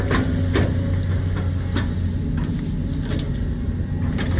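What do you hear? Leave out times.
Cat 320D L hydraulic excavator's diesel engine running steadily under working load, with scattered knocks and scrapes as the bucket digs into and lifts soil.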